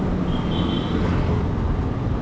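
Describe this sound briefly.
Motorcycle riding through city traffic: the bike's engine running steadily under a heavy low wind rumble.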